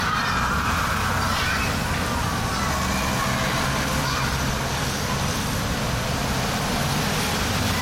Cianjhen District, Kaohsiung - Primary side
Primary side, Sony PCM D50
高雄市 (Kaohsiung City), 中華民國, 5 April 2012, ~14:00